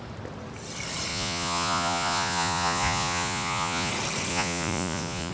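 Carbonated water poured from a plastic bottle into a glass of ice, close-miked on a dummy-head microphone. A steady pouring hiss and fizz starts about half a second in, with small crackles and one sharp clink near the end.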